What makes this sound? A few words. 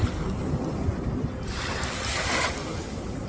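waves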